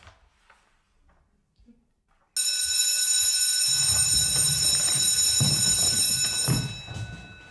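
Electric school bell ringing, starting suddenly about two seconds in and lasting about four and a half seconds before fading: the bell for the end of a lesson. Under it and after it, chairs shifting and footsteps as pupils get up.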